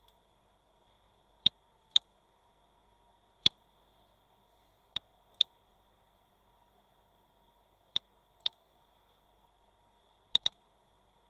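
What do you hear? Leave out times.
Computer mouse button clicks.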